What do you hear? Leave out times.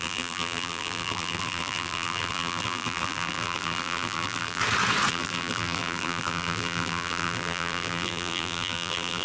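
A Fleischmann HO tinplate model train running: a small electric motor whirring with a fast, steady run of clicks.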